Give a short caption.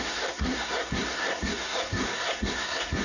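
Mitsubishi 4A92 1.6-litre four-cylinder engine cranking on its starter without firing, for a cold compression test on the fourth cylinder.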